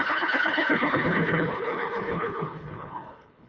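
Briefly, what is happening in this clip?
A horse whinnying.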